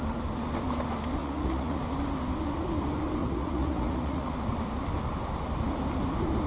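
Tiller-steered outboard motor driving a jon boat at speed: a loud, steady engine drone whose pitch wavers slightly.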